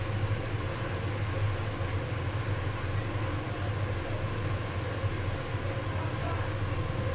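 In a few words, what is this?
boat engine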